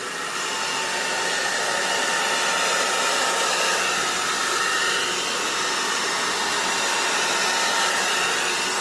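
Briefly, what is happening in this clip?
Handheld hair dryer running steadily, blowing wet acrylic pour paint outward from the centre of the canvas to open a bloom and its cells.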